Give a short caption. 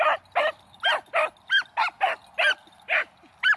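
Beagles giving chop mouth on a rabbit's scent trail.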